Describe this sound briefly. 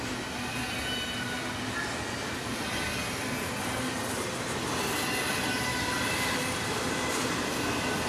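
Double-stack intermodal well cars rolling past close by: a steady loud rumble of steel wheels on rail, with clicking over rail joints and thin high wheel-squeal tones in the first part.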